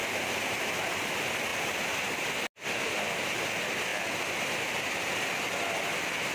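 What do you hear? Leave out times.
Loud, steady rush of a large waterfall pouring into rocky white-water rapids.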